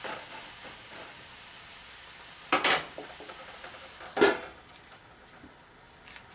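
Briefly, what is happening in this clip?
Hamburger, spinach and mushrooms sizzling in a nonstick skillet while a wooden spatula stirs and taps against the pan.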